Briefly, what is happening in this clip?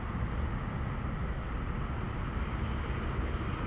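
Steady low rumble of road traffic.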